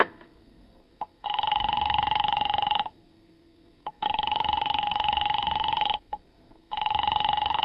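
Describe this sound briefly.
Telephone ringing on the line.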